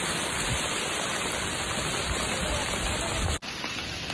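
Steady rain falling, a dense even hiss. About three and a half seconds in it cuts abruptly to a quieter hiss.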